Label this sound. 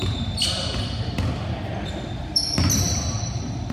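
basketball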